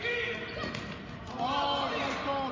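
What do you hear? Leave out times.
Futsal ball being kicked and bouncing on a hard gym floor, sharp knocks scattered through, with children's and adults' voices calling out and echoing around the gymnasium.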